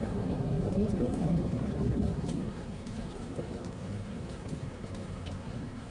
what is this
Sound effects > Natural elements and explosions
Tempesta, Tormenta, Storm
Gravació de tempesta a Coín, Màlaga. Gravación de tormenta en Coín, Málaga. Storm recording on Coín, Malaga.
field-recording, nature, rain, rainstorm, strom, thunder, weather